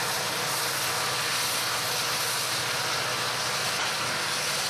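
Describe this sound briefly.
Loaded coal train passing, led by a GE ET44AC and an EMD SD70M-2 diesel-electric locomotive.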